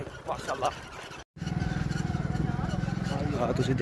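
A few words of speech, a brief dropout to silence, then a steady low engine drone with a fast even pulse, and a voice over it again near the end.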